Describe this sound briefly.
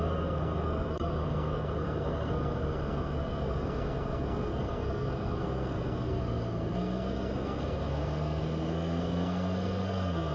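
Audi S3's turbocharged 2.0-litre four-cylinder heard up close through an APR carbon-fibre open cone intake: the engine runs steadily.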